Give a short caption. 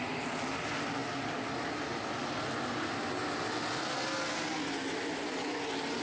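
A field of 305 winged sprint cars with 305-cubic-inch V8 engines running together around the track. The loud engine noise is continuous, and its pitch rises and falls as cars pass.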